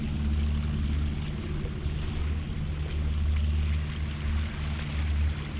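Bass boat's outboard motor running steadily under way, over a steady rush of water and wind.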